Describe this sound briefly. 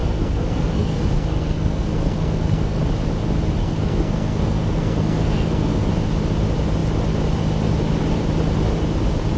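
Tow boat's engine running at a steady speed, a constant low hum under the rush of the churning wake and wind buffeting the microphone.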